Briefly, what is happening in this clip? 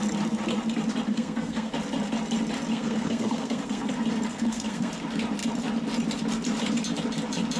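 Electric drum-type drain cleaning machine running steadily, its motor humming with a fast, fine rattle as the spinning cable works through a clogged house trap in a sewer line.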